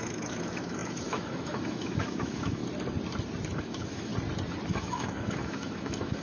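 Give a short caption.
Steady low rumble of a bike being ridden, with scattered light clicks and knocks.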